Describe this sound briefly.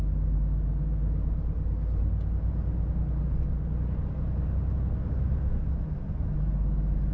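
Volvo FH 460 truck's six-cylinder diesel running steadily under way, with a constant low engine drone and road noise.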